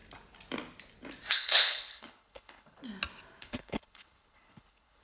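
A can of Budweiser gives a loud fizzing hiss of about a second, a little over a second in, among small clicks and knocks of the can, glass and tableware being handled on the table.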